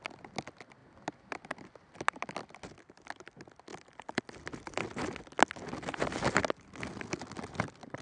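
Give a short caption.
Football training-pitch ambience: scattered sharp knocks and thuds of footballs being struck, irregular and at varying distances.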